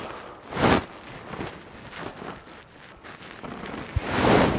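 Wind rushing on the microphone in a few soft gusts, building towards the end. At the very end comes the sharp crack of a golf club striking the ball.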